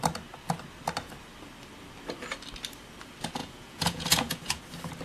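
Irregular light plastic clicks and taps as hands handle a plastic Play-Doh ice cream maker toy, fitting dough into its sprinkle maker, with a quick cluster of clicks about three and a half seconds in.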